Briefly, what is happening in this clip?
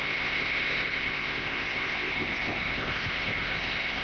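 Model trains running on a layout: a steady whir of motors and wheels on the rails, with a steady high-pitched whine throughout.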